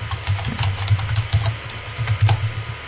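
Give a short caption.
Typing on a computer keyboard.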